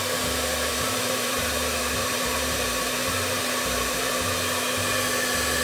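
Hair dryer running steadily as the load on a homemade 60 V pure sine wave inverter: an even rush of blown air with a steady hum beneath it.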